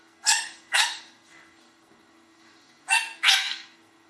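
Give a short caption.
Timneh African grey parrot giving about fifteen short, sharp, bark-like calls, many in quick pairs.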